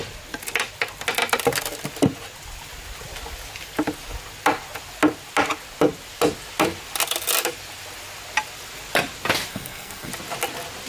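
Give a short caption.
Machete chopping notches into a green bamboo pole.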